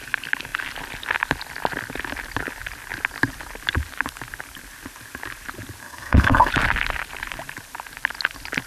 Santa Croce. Seashore. - Sta. Croce seashore high quality
Sorgenti di Aurisina Province of Trieste, Italy